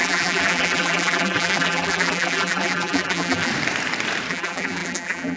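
Congregation applauding, dense clapping that slowly dies away near the end.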